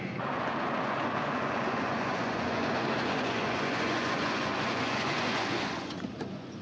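Car driving on a dirt quarry road: a steady rush of tyre and engine noise that dies down about five and a half seconds in.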